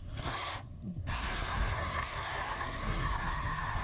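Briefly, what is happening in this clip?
Cordless drill spinning an ice auger through lake ice. Two short bursts.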